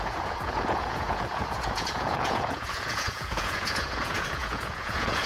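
Passenger train with LHB coaches running: a steady rumble and rush of noise with scattered clicks and knocks.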